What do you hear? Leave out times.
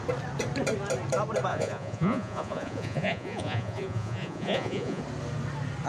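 Indistinct background voices of a group at a meal over a steady low hum.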